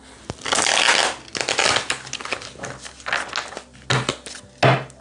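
A tarot deck being shuffled by hand: a rapid rustling run of cards falling together about half a second in, the loudest part, followed by several short sharp slaps and taps of the cards.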